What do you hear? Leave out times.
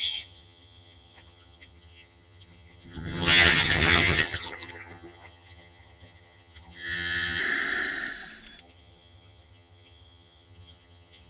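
Scuba diver breathing through a regulator, heard underwater.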